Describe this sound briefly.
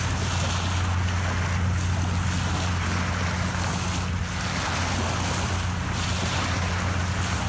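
Small waves lapping on a sandy beach, with wind buffeting the microphone and a steady low hum underneath.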